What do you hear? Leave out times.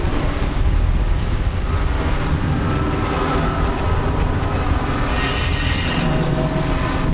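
Big metal spring, amplified and run through effects, worked with a metal rod.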